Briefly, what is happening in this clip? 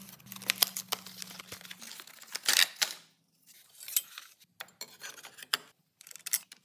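Clicks and knocks of handling as a blade is fitted to a Festool cordless circular saw.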